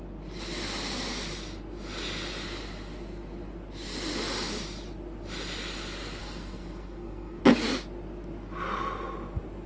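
Several long breaths in and out through the nose while the cheeks are held full of air, then a short, sharp pop of air let out of the puffed cheeks about three-quarters of the way through, followed by a softer breath. This is the 'breathe and pop' practice step for didgeridoo circular breathing, done without the instrument.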